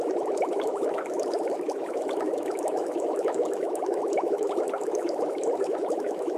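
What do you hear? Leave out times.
Fish tank water bubbling: a steady stream of small air bubbles, heard as a dense, even crackle of tiny pops.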